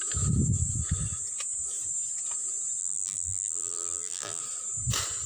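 Steady high-pitched insect drone, with a brief low rumble about half a second in and a few faint clicks.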